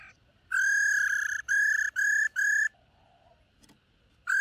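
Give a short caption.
White-cheeked laughingthrushes calling.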